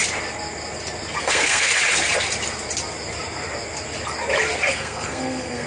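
Water scooped by hand from a large clay water jar and splashing into a metal bowl, one short splash about one and a half seconds in, with a few light knocks of the bowl around it.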